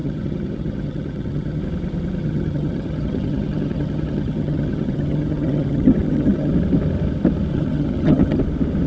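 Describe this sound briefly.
Motorcycle engine idling.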